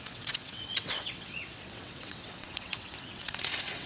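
Scattered sharp clicks and crackles, with a brief rustling crunch near the end. A few short high chirps sound about a second in.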